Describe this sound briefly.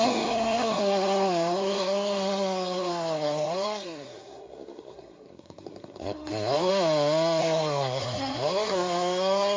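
Large Stihl chainsaw bucking a shagbark hickory trunk.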